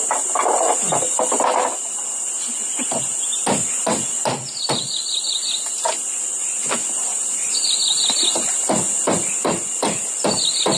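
Hammer driving nails into wooden fence boards: three blows about three and a half seconds in, then a run of about seven more near the end.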